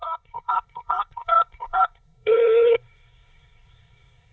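Touch-tone telephone keypad dialing: about five quick two-tone beeps over the first two seconds, then one longer half-second tone.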